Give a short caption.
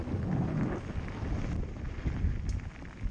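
Wind buffeting the microphone of a camera riding on a downhill mountain bike, mixed with tyre rumble and rattling over a concrete and gravel track.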